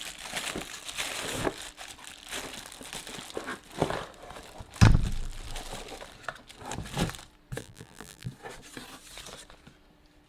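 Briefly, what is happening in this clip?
Cardboard box being opened and unpacked by hand: flaps tearing and scraping, and crumpled packing paper crinkling, with many small clicks and rustles.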